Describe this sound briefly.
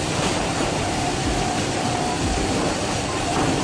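Steady factory-floor machinery din: a constant rumbling noise with faint short tones and a few low knocks.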